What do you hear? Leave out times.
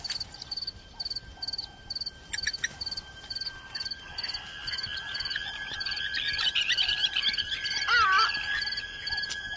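Outdoor natural ambience.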